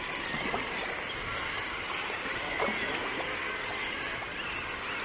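Sea kayak paddle strokes splashing in sea water, over a steady wash of water and wind, with a couple of sharper splashes about a half and two and a half seconds in.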